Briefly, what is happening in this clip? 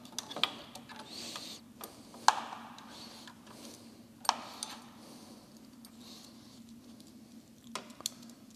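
Small hand ratchet clicking in quick, irregular runs as a bolt is turned by hand, with occasional sharper knocks of tool on metal. A steady low hum sits underneath.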